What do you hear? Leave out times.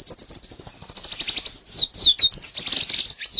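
White-rumped shama (murai batu) singing: a string of loud whistled phrases that swoop up and down, broken by runs of sharp clicking notes and a harsh rasping note.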